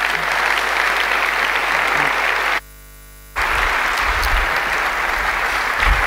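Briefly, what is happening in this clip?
Audience applauding in a large hall.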